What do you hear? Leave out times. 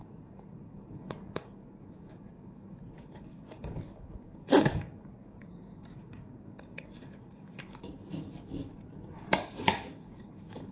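Blind-box cardboard packaging handled and opened, with a couple of sharp snaps.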